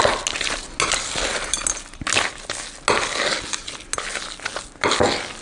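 Metal spoon stirring thick cookie dough in a glass mixing bowl, knocking against the glass about once a second with a wet scraping, squishing sound between the knocks.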